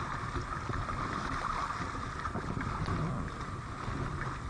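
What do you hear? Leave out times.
Kayak being paddled down a shallow river: a steady wash of moving water around the plastic hull and the paddle blades.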